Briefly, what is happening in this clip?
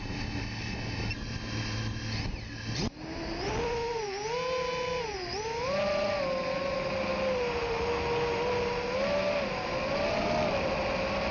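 FPV racing quadcopter's brushless motors and propellers, heard close up: a steady hum while it sits on the grass.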